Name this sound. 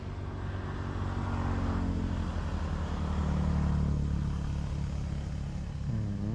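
vehicle engine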